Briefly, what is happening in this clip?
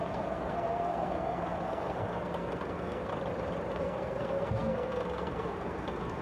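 Truck engine running steadily under way.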